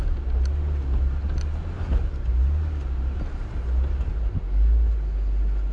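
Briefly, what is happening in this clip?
Jeep Wrangler JL Rubicon driving over rough trail: a low, steady rumble that swells and eases, with a few sharp knocks.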